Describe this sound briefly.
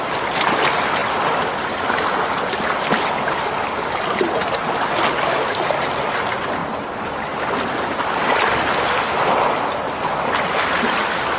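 Small waves of the Baltic Sea lapping against boulders and sand at the shoreline.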